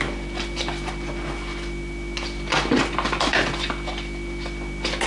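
Soft clicks and rustles of hands handling a small eyeshadow palette's packaging, loudest in a short flurry about two and a half seconds in and again near the end, over a faint steady hum.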